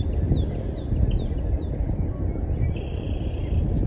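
Wind noise on the microphone, with a bird calling a quick run of short falling notes in the first two seconds, and a single sharp click near the end.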